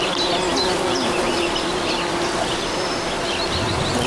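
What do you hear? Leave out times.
Bumblebees buzzing as they fly from flower to flower, the buzz wavering in pitch as they move.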